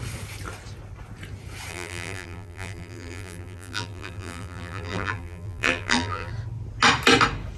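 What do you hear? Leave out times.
Metal chopsticks clicking and scraping against a ceramic plate of noodles.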